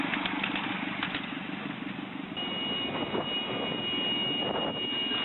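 Ride-on miniature railway train running by with a low, rhythmic rumble. About two and a half seconds in, a thin, steady high-pitched tone starts and holds.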